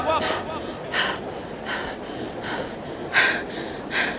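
Voice-acted heavy panting: short breathy gasps, about one every second, from characters out of breath after exertion.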